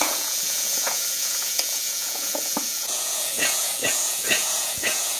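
Chopped vegetables (peas, potato, tomato, cauliflower) being scraped with a spoon from a steel bowl into a pressure cooker: a run of light knocks and clatters, coming faster in the second half, over a steady hiss.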